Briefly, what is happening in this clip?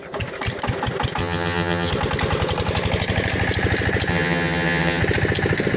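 23 hp diesel engine driving a water pump, starting up.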